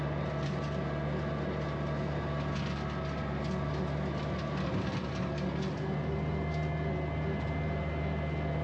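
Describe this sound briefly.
Kubota compact tractor's diesel engine running steadily under load while its rotary brush cutter mows, with constant crackling and snapping of brush and sticks being chopped.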